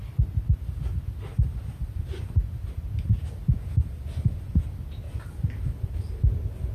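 Footsteps of someone walking, heard as faint, dull low thumps at an irregular pace of roughly two a second.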